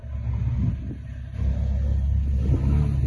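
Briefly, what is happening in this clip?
Ferrari 328 GTS V8 and Ferrari F12 V12 engines running at low speed as the cars pull away across the plaza one after the other.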